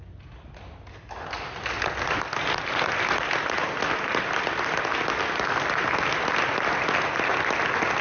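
Audience applauding: the clapping starts about one and a half seconds in and carries on steadily, a dense patter of many hands.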